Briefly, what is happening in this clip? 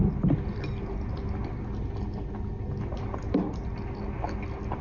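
Two people eating with spoons from a metal bowl.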